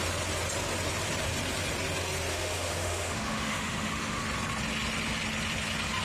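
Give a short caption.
Engine of a tracked rice combine harvester running steadily at idle.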